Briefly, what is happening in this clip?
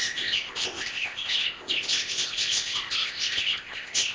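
Cockatiel chick calling almost without pause in high, harsh, rasping calls. Sharp clicks and knocks come in scattered through it.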